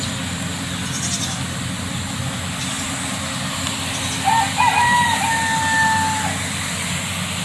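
A steady low engine hum, with a single farm-animal call about halfway through that wavers at first and then holds one pitch for over a second.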